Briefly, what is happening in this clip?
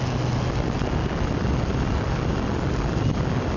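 Electric motors and propellers of a multirotor FPV drone, heard close up from its onboard camera: a loud, steady buzzing hum in flight.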